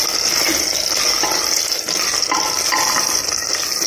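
A spoon stirring chicken and potato masala in a metal pressure cooker, scraping and clicking against the pot, the loudest knocks about two and a half and three seconds in, over a steady sizzle of the masala frying.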